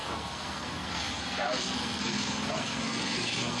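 A man talking over the steady low drone of a motor vehicle's engine, which grows louder in the second half.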